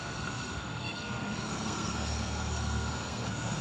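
Low, steady rumble of distant vehicles with background city noise, the rumble swelling about halfway through.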